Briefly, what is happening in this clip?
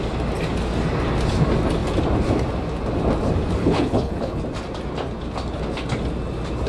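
Shonan Monorail 5000-series suspended monorail car running between stations, heard from inside the cab: a steady rumble from its rubber tyres running inside the overhead track beam, with a few sharp clicks and knocks along the way.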